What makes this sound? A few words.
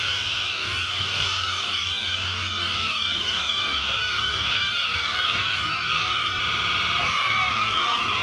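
car engine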